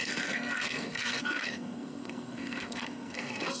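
Steel mason's trowel scraping and smoothing wet concrete on top of a filled cinder block: several short, quick strokes in the first two seconds, then quieter with a few faint clicks.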